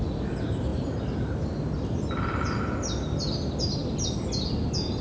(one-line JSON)
{"title": "Rue de lAntilipe, Uccle, Belgique - finally peace 8", "date": "2020-03-23 07:58:00", "latitude": "50.79", "longitude": "4.33", "altitude": "38", "timezone": "Europe/Brussels"}